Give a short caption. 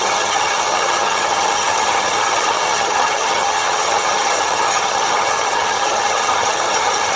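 Kaffelogic fluid-bed coffee roaster running, its fan blowing hot air up through the tumbling beans in a steady whoosh with a faint hum.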